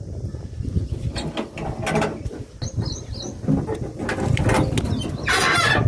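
Scattered mechanical clicks and rattles, with a louder stretch of rattling in the last second. A small bird chirps three quick falling notes about three seconds in.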